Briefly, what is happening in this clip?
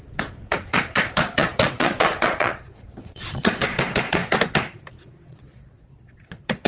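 Claw hammer driving nails into pallet-wood boards.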